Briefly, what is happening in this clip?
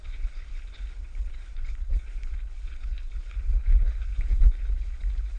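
Wind buffeting a GoPro's microphone and the rumble of a bicycle rolling along an unpaved towpath.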